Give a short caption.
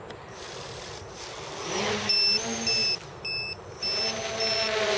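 Armattan CNC 258 quadcopter's motors and propellers whirring in flight, the pitch swelling and falling with the throttle.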